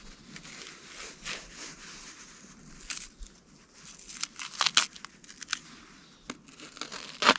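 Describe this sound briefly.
Kitchen knife cutting raw potatoes and onions on a wooden board: crunchy slicing strokes with the blade knocking the board.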